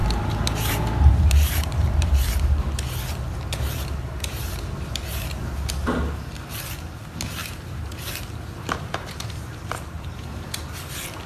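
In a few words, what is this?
vegetable peeler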